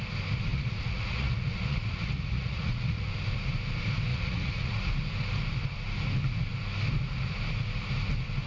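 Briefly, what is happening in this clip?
Racing powerboat running at speed: a steady, deep engine and hull sound with wind buffeting the onboard microphone.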